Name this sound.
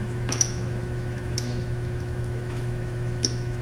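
poker chips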